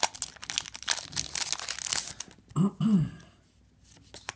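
Foil booster-pack wrapper crinkling as it is torn open and crumpled, a dense crackle that stops about two and a half seconds in. Faint handling clicks follow as the cards are held.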